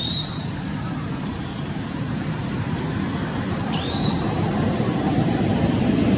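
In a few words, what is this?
ambient rumble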